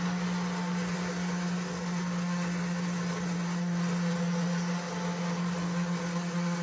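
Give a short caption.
Comgrow Robo CNC's stock spindle motor running with a steady hum at one unchanging pitch while its flat end mill cuts the first hole into a 3.5 mm thick aluminum plate.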